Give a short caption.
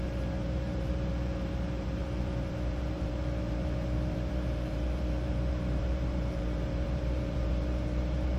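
Kubota KX080 excavator's diesel engine running steadily under load, with a constant hum and low rumble and no revving.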